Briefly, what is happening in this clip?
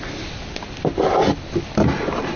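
Handling noise of unboxing: paper leaflets and cardboard packaging rustling and scraping, with a few light knocks as a glass bathroom scale is lifted and laid on the box. The sounds come in scattered bursts.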